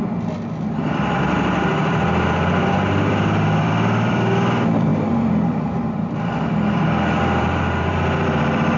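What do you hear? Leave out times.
Dodge Ram's 24-valve Cummins 5.9-litre inline-six turbodiesel pulling the truck along the road, heard from inside the cab.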